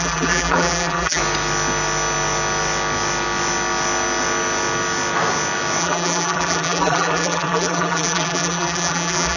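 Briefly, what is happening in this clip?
Steady electrical mains hum, a drone of several steady tones.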